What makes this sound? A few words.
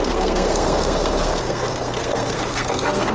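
cordless drill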